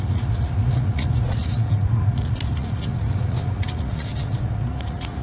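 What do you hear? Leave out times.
Crochet hook working yarn: small, irregular clicks and scratches of the hook pulling loops through stitches, over a steady low hum.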